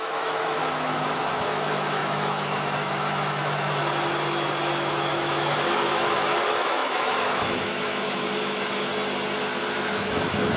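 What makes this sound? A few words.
power saw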